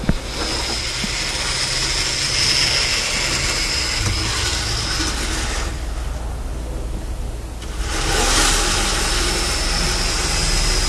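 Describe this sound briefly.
An N gauge model Class 66 diesel locomotive running along the track with a train of hoppers.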